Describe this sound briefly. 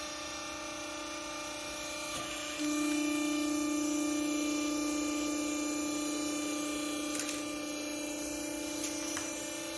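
Hydraulic power unit of a vertical rag baler.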